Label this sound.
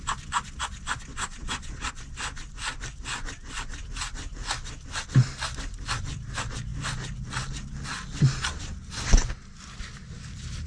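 ratchet wrench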